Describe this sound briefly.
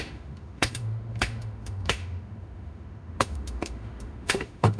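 A folding knife being batoned through a length of wood: sharp wooden knocks as a stick strikes the blade's spine, and the wood splits.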